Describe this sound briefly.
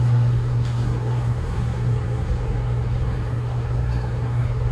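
A steady low hum.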